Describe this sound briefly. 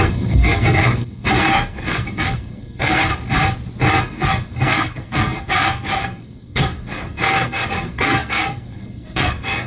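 Coping saw cutting across a wooden board by hand.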